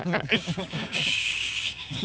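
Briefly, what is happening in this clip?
Men laughing hard together: a loud burst of laughter that trails off into lighter chuckling.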